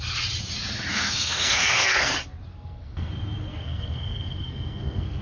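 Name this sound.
air spray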